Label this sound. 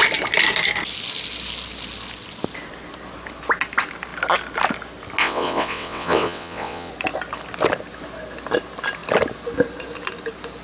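soda pouring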